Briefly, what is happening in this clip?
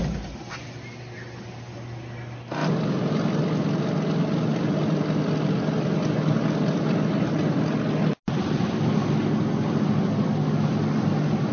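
Harley-Davidson V-twin motorcycle engine running and revving as the bike pulls away, its pitch rising and falling.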